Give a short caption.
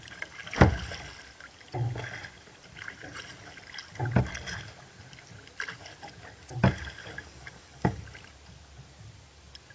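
Sea kayak being paddled with a double-bladed paddle.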